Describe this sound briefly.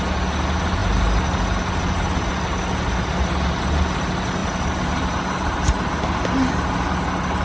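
Car engine idling steadily with a low hum, heard while waiting at a closed level crossing.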